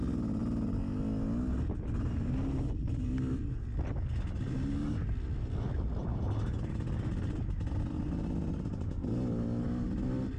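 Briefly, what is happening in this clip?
Gas Gas EC 250 two-stroke enduro motorcycle being ridden, heard close up from the rider. Its revs climb and fall again and again as the throttle is opened and closed, with a couple of brief lifts off the throttle.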